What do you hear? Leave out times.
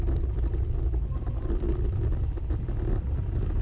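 Mountain bike ridden fast over a bumpy grass-and-dirt trail: wind buffeting on the microphone, with quick knocks and rattles from the bike as it runs over the rough ground.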